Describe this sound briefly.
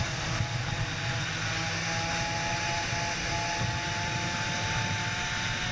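Racing kart engine at speed, recorded on board: a high, steady engine note that drifts up and down a little through the corners, over wind rush on the microphone.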